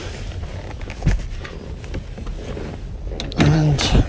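A child car seat being pulled off a Mazda5's second-row captain's chair: small clicks and rattles of plastic and buckle hardware, with one thump about a second in.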